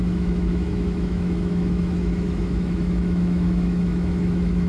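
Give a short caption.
Boeing 737-900ER's CFM56-7B turbofan engines running at taxi power, heard inside the cabin: a steady drone with a low hum and rumble underneath.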